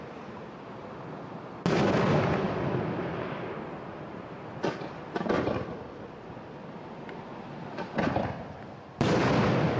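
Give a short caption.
Aerial firework shells bursting one after another.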